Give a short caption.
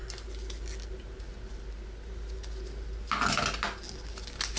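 Handling noise from a plastic gashapon egg capsule being opened and its folded paper instruction sheet pulled out and unfolded.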